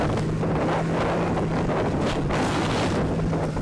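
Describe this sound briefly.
Snowmobile engine running steadily at speed, heard from the sled towed behind it, under heavy wind buffeting on the microphone with frequent bumps and knocks.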